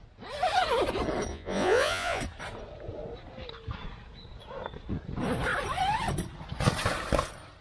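Zipper on a rooftop tent's fabric window being pulled open in about four strokes, the pitch of each rising and falling, with the tent fabric rustling between them.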